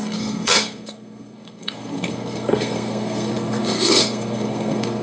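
Cooked lobster being picked apart by hand: one sharp snap about a second in, then a softer crackle of shell as the lobster's body is pulled apart near the end, over a faint steady low hum.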